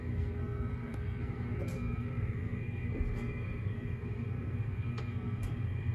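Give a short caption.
A steady low hum with a few faint ticks scattered through it.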